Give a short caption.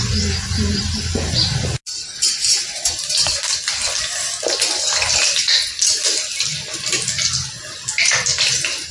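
Dough biscuits deep-frying in hot oil, sizzling with irregular crackles as they turn golden brown.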